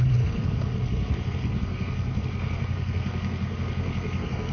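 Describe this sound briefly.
Ford F-250's 6.0-litre Power Stroke V8 turbo-diesel running as the truck creeps along at low speed, heard from the driver's window.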